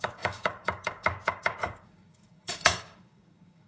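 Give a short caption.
Kitchen knife chopping ham on a cutting board.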